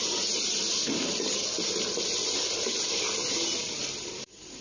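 Onion and ginger-garlic masala sizzling hard as it fries in hot ghee in an aluminium pressure cooker, with a few light scrapes and clicks from a steel spoon stirring it. The sizzle cuts off abruptly near the end.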